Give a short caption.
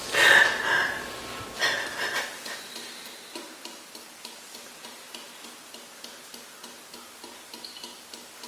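Wall clock ticking steadily.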